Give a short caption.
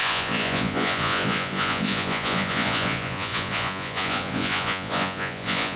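A dog searching by scent across bare wooden floorboards.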